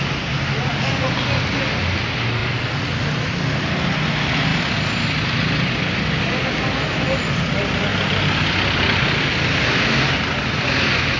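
Steady road traffic noise from cars passing close by on the terminal access road, with faint background voices.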